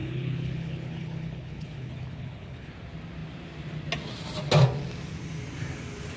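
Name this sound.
traffic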